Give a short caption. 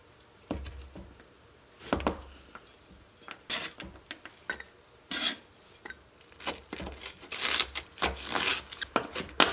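Chef's knife striking a plastic cutting board: a few slow cuts through butter.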